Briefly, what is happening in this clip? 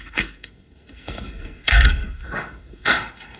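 Plastic vacuum-cleaner attachments being handled.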